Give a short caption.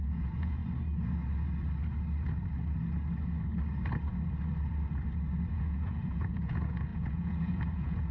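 Steady, loud wind rushing over the microphone as it rolls downhill, mixed with tyre noise on wet concrete.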